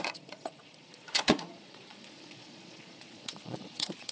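Hand tools clinking and knocking against metal: scattered sharp clacks, the loudest about a second in, with a few more near the end.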